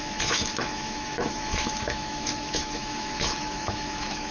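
Marinated chicken pieces being put by hand into a clear plastic food box: irregular light knocks and taps against the plastic, about ten in all.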